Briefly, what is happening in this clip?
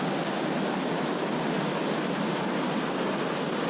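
Shallow trout stream running over a rippled riffle: a steady, even rush of moving water.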